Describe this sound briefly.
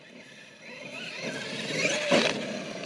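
Traxxas X-Maxx electric RC monster truck driving on gravel: its brushless motor and drivetrain whine rising and falling with the throttle over the noise of its tyres on the gravel.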